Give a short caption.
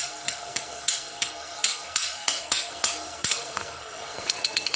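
Chipping hammer striking a freshly arc-welded steel pipe joint, knocking off slag.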